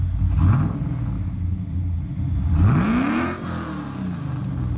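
Car engine idling, blipped briefly about half a second in, then revved hard around three seconds in and let fall back to idle, with a rush of hiss during the big rev that cuts off sharply.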